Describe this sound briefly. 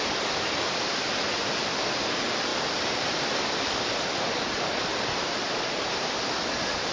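Steady rush of a fast mountain river flowing below the bridge, even throughout.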